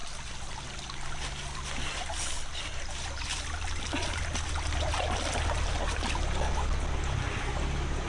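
Water of a small stream trickling, over a steady low rumble.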